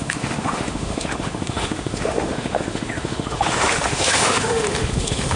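Cast net being hauled through shallow river water, the water swishing and splashing, loudest in a hissing splash about three and a half seconds in. Scattered faint chirps sound over it.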